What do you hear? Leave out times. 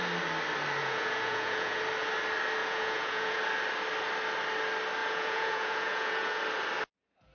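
Turbocharged 2.0-litre B48 four-cylinder of a Mini Cooper S F56 with an Armytrix valved turbo-back exhaust, winding down on a chassis dynamometer after a full-throttle pull.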